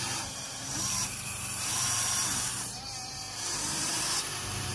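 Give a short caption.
Electric motors and gearboxes of a Huina 1580 RC excavator whirring as the boom, arm and bucket move, the whine rising and falling as each function starts and stops.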